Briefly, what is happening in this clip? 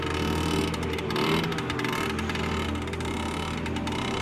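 Small engine of a motorized kick-sled running with a fast, even popping as the sled is pushed off across the ice.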